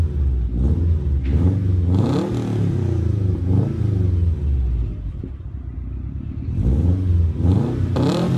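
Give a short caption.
Subaru WRX STI turbocharged 2.5-litre flat-four exhausts being revved while stationary. First comes a 2008 STi with an Invidia downpipe and Magnaflow cat-back, blipped up and down several times.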